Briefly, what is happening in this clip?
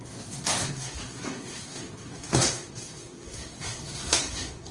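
Clear plastic wrapping crinkling and rustling as it is torn open and pulled off a framed photo.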